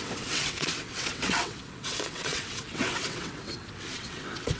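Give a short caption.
Irregular rustling and scraping with sharp clicks from hands handling dug-up objects and soil.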